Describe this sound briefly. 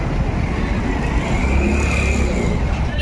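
Street traffic: vehicle engines and road noise run steadily, with a few short horn toots and scattered voices in the background.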